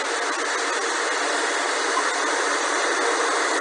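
Steady, even hiss of background noise, with one sharp click near the end.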